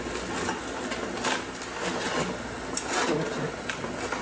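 Nama J2 slow masticating juicer running, its motor humming steadily while the auger grinds leafy greens, with irregular crackling and snapping as the leaves are crushed.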